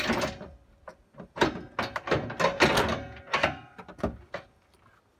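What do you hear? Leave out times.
Steel chain and spring bars of a trailer weight-distribution hitch clanking and rattling as the chain is set on its bracket.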